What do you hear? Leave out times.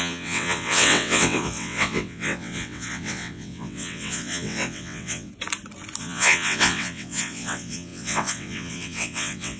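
Small pieces of blue painter's tape being peeled off a folded paper sheet, with paper crinkling and rustling.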